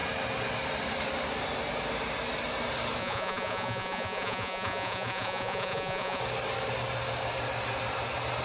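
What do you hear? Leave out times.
Electric counter-rotating brush (CRB) floor machine running steadily, its brushes scrubbing a wet linoleum floor to strip old wax, with a low hum that comes and goes.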